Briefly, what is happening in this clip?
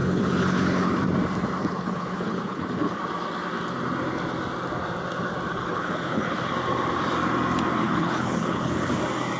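A vehicle engine runs with a steady low hum under wind and road noise.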